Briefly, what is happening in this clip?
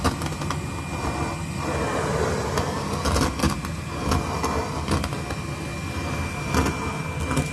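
Henry cordless vacuum cleaner running steadily with a faint high whine, its crevice tool sucking up foil confetti that clatters and ticks up the tube in irregular flurries.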